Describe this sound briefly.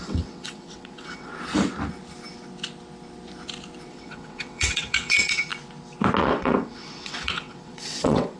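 Small metal parts of a Farmall H distributor clinking and knocking against the distributor housing and the workbench as they are taken off, handled and set down: irregular single clicks and clunks with pauses between them.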